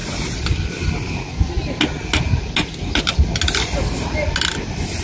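Several sharp metallic clicks as loose brake lining segments and rivets from a Cessna 208B's wheel brake are picked up and set down on concrete, the loudest bunched around the middle.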